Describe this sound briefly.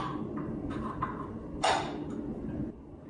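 Hands working on a motorcycle: scattered clicks, clinks and rustles of small metal parts being handled.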